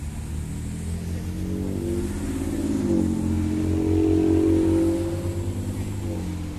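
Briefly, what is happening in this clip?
A motor vehicle engine passing by.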